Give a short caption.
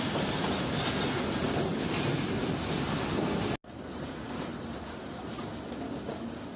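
Freight train running on the track, heard from its guard van: a steady rumble of wheels on rail with clickety-clack over the joints.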